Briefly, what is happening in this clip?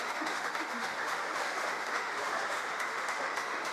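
Audience applauding steadily, a room full of hands clapping together.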